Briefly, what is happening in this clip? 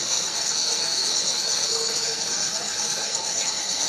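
Steady chorus of crickets, a high, fast-pulsing trill.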